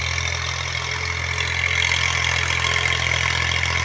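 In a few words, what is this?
tractor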